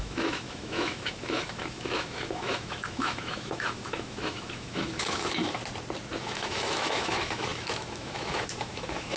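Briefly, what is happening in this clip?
A mouthful of Flamin' Hot Ruffles ridged potato chips being chewed.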